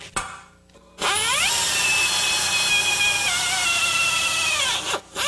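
A single hammer blow on a center punch marking a steel rivet. Then a drill with a 3/16-inch bit spins up and runs steadily, drilling through one of the factory rivets that hold the upper ball joint in the control arm. Its pitch dips partway through, winds down, and a brief second burst follows near the end.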